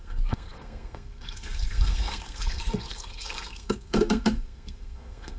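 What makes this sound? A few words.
pouring water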